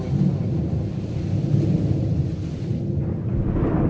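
A low, rolling, thunder-like rumble. The upper hiss dies away about two and a half seconds in, leaving the deep rumble.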